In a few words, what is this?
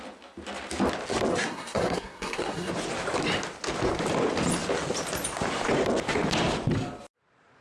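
scuffle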